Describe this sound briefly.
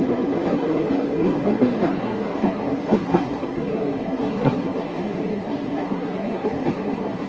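Running noise inside a Suhafu 42 old-type passenger coach: a steady rumble of steel wheels on rail, with scattered knocks as the wheels cross rail joints.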